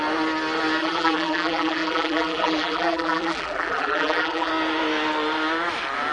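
OS .45 glow engine of a radio-controlled model seaplane running at full revs as a steady high-pitched whine. It dips briefly about three and a half seconds in and wavers in pitch around six seconds in, as the model skims across the water.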